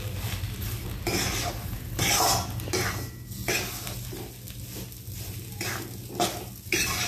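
Metal spatula scraping and turning semolina and crumbled khoa roasting in ghee in a metal kadhai, in repeated rough strokes, the loudest about two and a half seconds in.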